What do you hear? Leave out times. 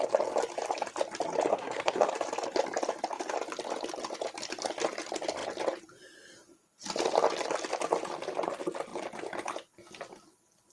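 Air blown through a straw into a cup of dish-soap water, a fast crackling bubbling as foam builds up. It comes in three long blows.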